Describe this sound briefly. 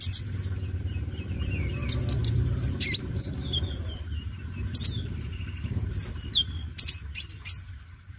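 Male Van Hasselt's sunbird (konin) singing in a cage: clusters of short, sharp, high chirps and ticks, repeated throughout. A steady low hum runs underneath.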